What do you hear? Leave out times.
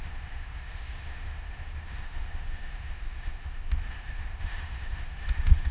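Mountain bike rolling over a dirt trail, heard through a bike-mounted action camera: a steady low rumble of wind on the microphone and tyre and frame noise.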